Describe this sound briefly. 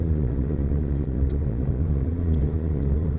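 Steady low road and engine noise inside a car cabin travelling at highway speed.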